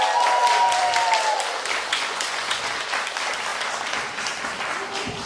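Theatre audience applauding at the end of a dance number, slowly dying down. A long held vocal note rides over the clapping for the first second and a half, then trails off.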